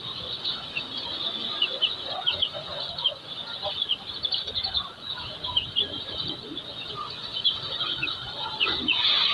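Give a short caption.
Chicks peeping in quick, high, short notes while sheltering under a brooding hen.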